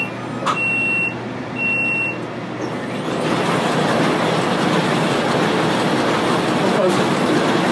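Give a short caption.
Heidelberg Quickmaster DI printing press giving three short, evenly spaced warning beeps.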